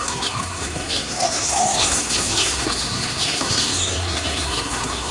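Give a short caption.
Outdoor village ambience of birds chirping and calling in short, scattered calls, over soft, irregular low thuds of footsteps as someone walks.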